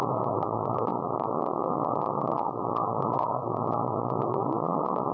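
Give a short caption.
Shortwave radio receiver audio tuned near 6180 kHz.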